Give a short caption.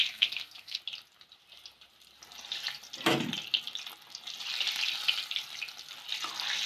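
Syabali dough pockets deep-frying in hot oil in a wok, the oil sizzling in three swells.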